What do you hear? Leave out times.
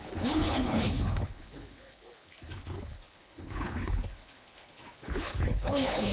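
Film soundtrack of a Tyrannosaurus rex roaring, with voices shouting.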